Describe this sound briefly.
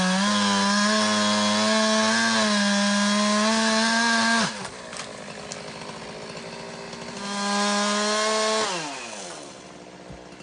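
Gas chainsaw idling.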